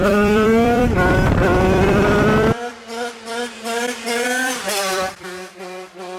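Tuned HM two-stroke dirt bike with a TPR 76 kit revving hard under acceleration up through the gears, its pitch climbing with a gear change about a second in. About three seconds in, the engine is heard from the roadside, thinner and more distant, holding high revs with a brief dip in pitch near the five-second mark as it wheelies away.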